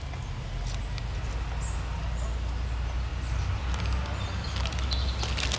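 Low wind rumble on the microphone with scattered rustling and handling noise, a couple of faint high chirps, and crackling of a paper bag near the end.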